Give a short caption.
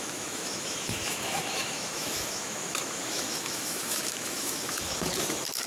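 Steady insect chirring, with scattered sharp clicks and rustles as a wicker basket of round bottle gourds is handled in the grass.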